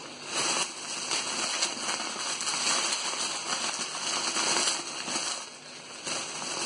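Plastic bubble wrap crinkling and crackling as it is pulled open by hand, briefly quieter about five and a half seconds in.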